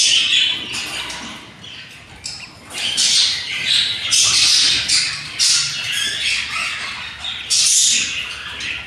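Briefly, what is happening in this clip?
Budgerigars calling: many short, high squawks in two busy bouts.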